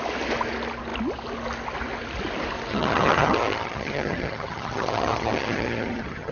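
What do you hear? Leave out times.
Small sea waves lapping and washing over a rocky, seaweed-covered shoreline.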